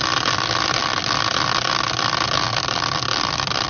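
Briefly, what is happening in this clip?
A hand-spun caster wheel on its metal bracket whirring on its axle, a dense whir with fine fast ticking that slowly fades as the wheel coasts down.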